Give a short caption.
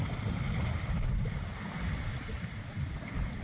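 Wind buffeting the microphone with an uneven low rumble, over the steady hiss of small waves washing across a shallow rocky reef.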